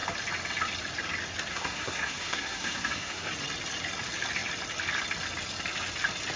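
Steady hiss from a pan of water heating on a gas stove burner, with faint small crackles.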